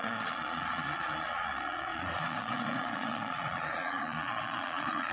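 Diesel engine of a Fiat-Hitachi FH150 wheeled excavator running steadily while its boom and bucket dig and lift clay.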